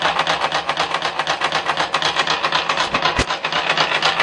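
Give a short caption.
Homemade twin-roller coal crusher running, driven by a three-phase electric motor through a V-belt, its rollers turning at about 200 rpm. Steady, fast, even mechanical clatter.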